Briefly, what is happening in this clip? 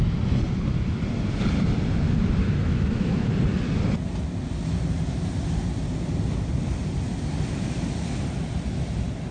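Sea surf breaking and washing steadily, with wind noise on the microphone.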